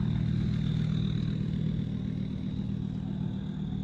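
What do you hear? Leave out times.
Nuffield 10/60 tractor's BMC diesel engine idling steadily.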